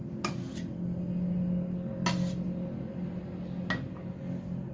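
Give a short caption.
Metal icing spatula clinking and scraping against a stainless steel bowl as buttercream is wiped off the blade.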